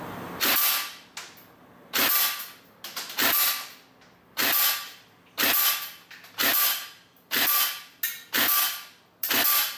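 Lonex L4 airsoft electric rifle (AEG) with electric blowback firing single shots, about nine in a row roughly one a second. Each shot is a sharp snap of the gearbox and blowback bolt with a brief ringing tail.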